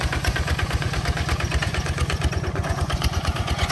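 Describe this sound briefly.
Walk-behind two-wheel tractor engine running steadily with a rapid, even firing beat. It eases off a little past the two-thirds mark.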